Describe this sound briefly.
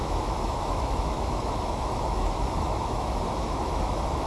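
Steady, even rushing noise with a heavy low rumble and no distinct events.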